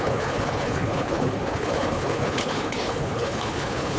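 Noodles being stir-fried in a steel wok, sizzling over a steady low rumble, with a metal spatula scraping and knocking against the wok a few times after about two and a half seconds.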